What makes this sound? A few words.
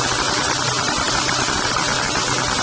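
static hiss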